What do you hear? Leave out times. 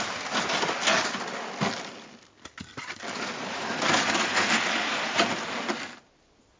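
Footsteps crunching and a plastic sled scraping as it is dragged over crusted snow, with sharp crackles of the breaking crust.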